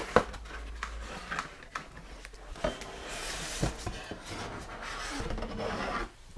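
Cardboard box being opened by hand: the lid rubbing and scraping against the box as it is pulled up and off, with scattered sharp clicks and taps from the cardboard.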